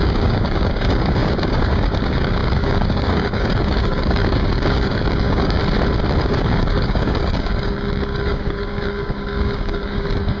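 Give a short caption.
Sea-Doo RXT personal watercraft running at racing speed: a steady engine drone with a whine under heavy wind and spray noise on the microphone.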